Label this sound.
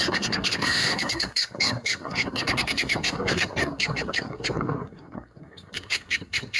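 guineafowl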